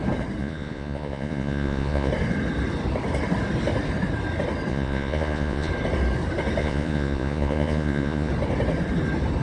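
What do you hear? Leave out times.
Long freight train of container wagons rolling past close by: a steady heavy rumble with the clickety-clack of wheels over the rail joints, and a steady high-pitched tone running over it.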